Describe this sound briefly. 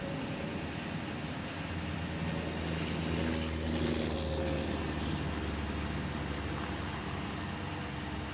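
2006 Ford F550 bucket truck's engine running and powering the hydraulics of its ETI aerial boom as the boom moves. It is louder.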